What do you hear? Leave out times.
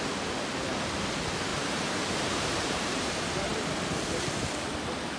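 Sea surf washing and breaking over rocks, a steady rushing noise.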